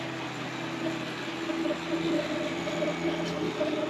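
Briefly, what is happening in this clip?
A compact tractor's diesel engine runs steadily under load while it drives a PTO flail mower with hammer flails through grass and blackberry vines.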